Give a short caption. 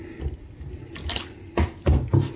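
Hands coating raw chicken pieces in a dry flour mix: irregular soft taps, clicks and rubbing as pieces are dredged and set down, one after another.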